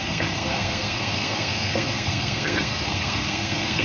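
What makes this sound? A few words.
drum brake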